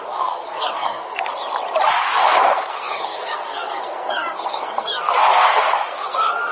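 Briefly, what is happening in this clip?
A large flock of birds calling continuously in many overlapping short calls.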